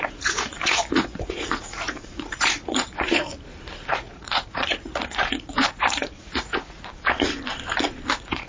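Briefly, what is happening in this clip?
Close-miked chewing of a mouthful of sauced boneless fried chicken, with many sharp wet mouth clicks.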